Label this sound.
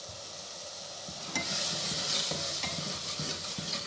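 frying food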